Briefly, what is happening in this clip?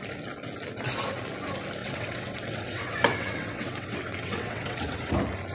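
Metal ladle stirring a thick mung bean stew in a pan, with sharp clinks against the pan now and then over a steady hiss from the cooking pot.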